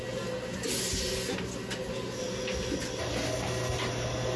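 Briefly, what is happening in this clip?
Working breakfast-shop kitchen: a steady hum of kitchen equipment, with scattered clicks and knocks of utensils and a few short hisses.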